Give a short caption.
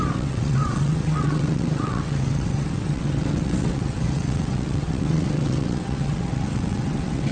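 Cat purring steadily in a continuous low rumble.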